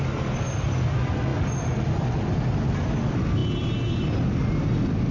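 Steady motor traffic: engines running with road noise, and a brief cluster of high-pitched tones a little past the middle.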